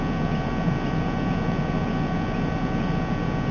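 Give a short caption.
Steady background noise from a nest camera's outdoor microphone.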